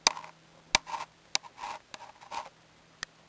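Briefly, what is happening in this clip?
Irregular sharp clicks and clinks, some with a short ring, from the glass shades and brass fittings of a ceiling fan's light kit being handled up close.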